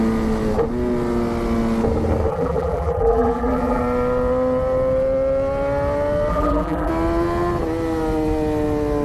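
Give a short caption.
Kawasaki superbike's inline-four engine riding along, its pitch rising and falling smoothly with the throttle and jumping abruptly at a few gear changes.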